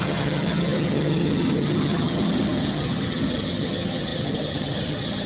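Steady background noise: an even low rumble with a hiss above it, and no distinct calls, knocks or voices.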